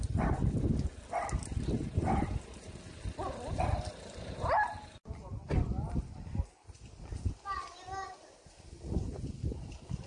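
Footsteps on a paved street, about one a second, over wind rumbling on the microphone. About seven and a half seconds in comes a brief high-pitched call.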